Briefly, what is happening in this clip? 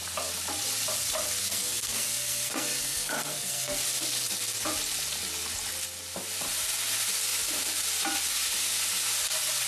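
Chopped onion sizzling in hot oil in a nonstick wok while a wooden spatula stirs it, tapping and scraping against the pan.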